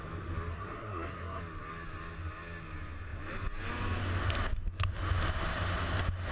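Ski-Doo snowmobile engine running under throttle through powder, its pitch rising and falling, growing louder with a rushing noise a little over halfway through. A single sharp click about five seconds in.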